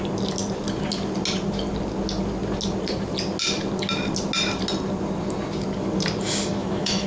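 Metal spoons clinking and scraping against soup bowls as two people eat borscht: scattered light clinks, with two sharper ones about three and a half and four and a half seconds in. A faint steady hum runs underneath.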